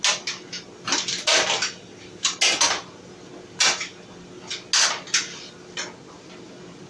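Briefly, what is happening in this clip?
Clothes dryer running with a faint steady hum.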